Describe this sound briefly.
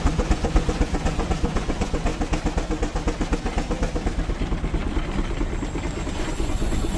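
Small steam traction engine lettered Geiser Mfg Co running as it is driven, its exhaust chuffing in a quick, even beat with steam hissing.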